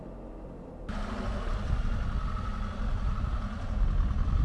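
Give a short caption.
Motorhome engine and road noise while driving.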